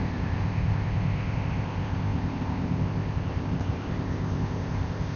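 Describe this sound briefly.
Steady rumble of road traffic, with most of the sound low and deep and no single event standing out.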